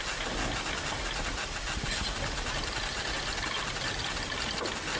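Steady rush of wind on a helmet-mounted camera's microphone, mixed with water rushing along a sailboat's hull as it sails, with a short click near the end.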